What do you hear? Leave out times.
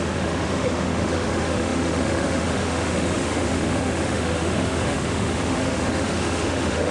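Steady rush of wind and water over the low drone of a sport-fishing boat's engine while it trolls at sea.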